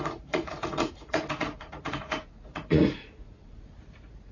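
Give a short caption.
Small plastic and metal clicks as screws are fitted and driven with a magnetic screwdriver into an HP T420 thin client's case during reassembly: a quick irregular run of ticks.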